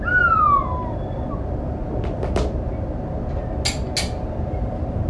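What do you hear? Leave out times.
Home-made Foley effects: a squeaky falling whine.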